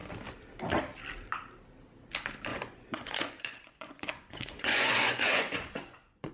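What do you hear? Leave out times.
Packing tape pulled off a handheld tape gun and pressed across a cardboard box.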